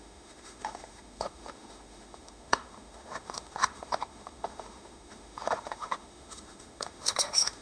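Small telescope accessories, such as a camera adapter and visual back, being handled and fitted back into a foam-lined aluminium carrying case: scattered light clicks, taps and rustles, thickest near the end.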